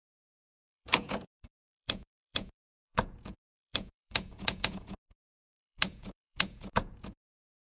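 Simulated manual typewriter key strikes from an iPad typewriter app: about fifteen sharp clacks at an uneven typing pace, some in quick runs, as two words are typed.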